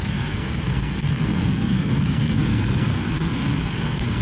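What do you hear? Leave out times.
Rabbits chewing and tearing long grass close to the microphone: crisp crunches and snaps of the blades, heard as scattered clicks, over a steady low rumble.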